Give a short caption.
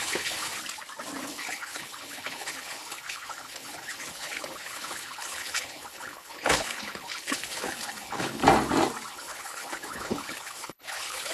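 Water running from a hose pipe and splashing into a plastic basin, with hands sloshing in the water as poultry is washed.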